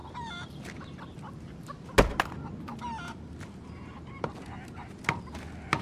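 Chickens clucking, with several sharp knocks at irregular spacing; the loudest knock comes about one and a half seconds in.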